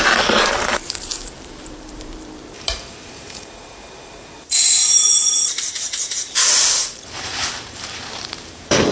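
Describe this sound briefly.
Kitchen food-prep sounds.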